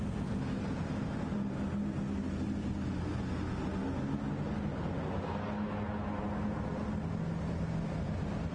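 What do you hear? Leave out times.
Engines and exhausts of a line of modified cars rolling slowly past one after another in an underground parking garage, a steady low drone.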